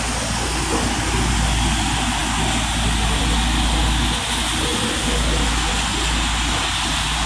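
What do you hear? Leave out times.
City traffic on a rain-wet street: tyres hissing on the wet road and vehicles passing, over a steady low rumble.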